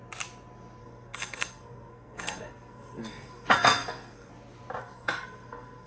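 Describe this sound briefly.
Metal spoons clinking and scraping against ceramic soup bowls in scattered light taps.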